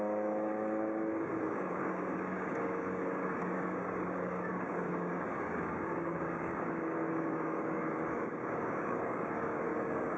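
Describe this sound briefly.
Mazda Roadster's four-cylinder engine driving along.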